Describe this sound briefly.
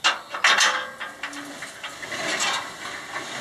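Metal clanking and rattling from a homemade steel lumber-mill frame as its raised part is lowered by hand.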